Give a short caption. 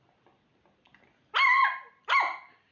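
Shih Tzu puppy barking in play at a toy ball.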